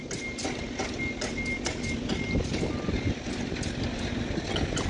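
Irregular light clicks and clinks of steel conveyor-belt fastener plates and a hinge pin being handled on a rubber belt, over steady background noise with a low hum. A faint, evenly repeated high peep sounds through the first three seconds.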